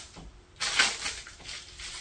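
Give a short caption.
Clear plastic top-cover film on a diamond painting canvas crinkling and rustling as it is peeled back and smoothed down by hand.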